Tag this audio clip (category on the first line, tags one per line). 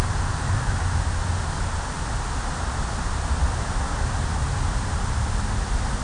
Soundscapes > Nature
field-recording
alice-holt-forest
natural-soundscape
soundscape
raspberry-pi
phenological-recording
meadow
nature